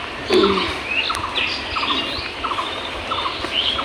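Birds calling faintly in woodland: short chirps repeated again and again, some lower and some higher, over a quiet background hiss, with one or two light clicks.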